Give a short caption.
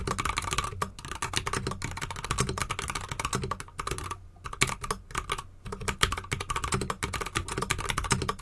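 Continuous typing on a GK64X mechanical keyboard with lubed Kailh Box Red Pro linear switches, XDA keycaps and a foam-dampened aluminium case, set on a cork mat.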